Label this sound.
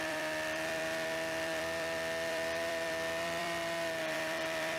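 chainsaw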